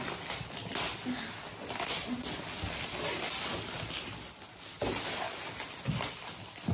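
Metallic foil gift wrap crinkling and rustling as it is pulled and torn open by hand, with several sharp snaps of paper and tape.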